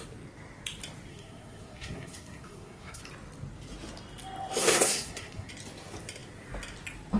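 Fingers scraping across a stainless steel plate, gathering up the last of the curry, in short wet strokes. A louder wet burst comes about four and a half seconds in.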